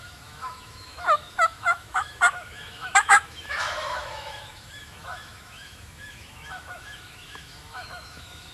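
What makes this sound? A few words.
wild turkey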